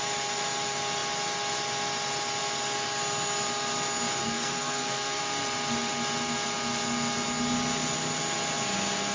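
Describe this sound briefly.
Simoniz 1800 PSI / 1.4 GPM electric pressure washer running steadily: the motor and pump give a constant hum while the high-pressure water jet hisses against concrete.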